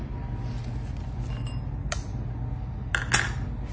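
Light dishware clinks as cooked bacon bits are tipped from a small ceramic ramekin into a glass bowl: one sharp clink about two seconds in and a louder clatter a little after three seconds.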